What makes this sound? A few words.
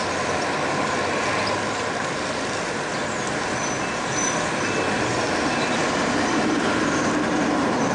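traffic rumble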